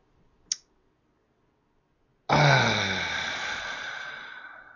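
A man's long voiced sigh that starts suddenly, falls in pitch and fades over about two and a half seconds, after a single faint click about a second earlier.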